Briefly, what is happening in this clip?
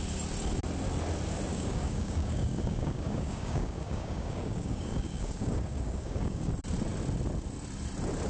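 Motorcycle engine running steadily while riding a gravel dirt road at moderate speed.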